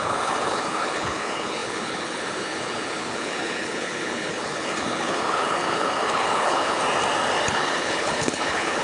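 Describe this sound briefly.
Hand-held hair dryer with a comb nozzle blowing onto a damp washing machine control board, a steady rush of air with a faint motor whine.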